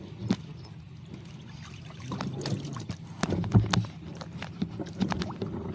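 Water sloshing and dripping as a fishing net is hauled up by hand out of shallow lake water, with many small splashes and ticks. A louder low thump comes about three and a half seconds in.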